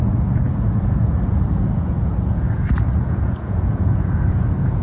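Steady low outdoor background rumble, with one sharp click about three seconds in.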